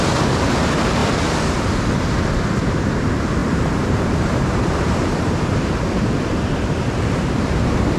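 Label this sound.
ocean surf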